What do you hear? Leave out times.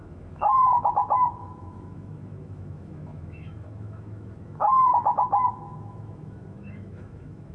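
White zebra dove (perkutut) cooing: seven short phrases, each a quick stutter of notes ending in a held note.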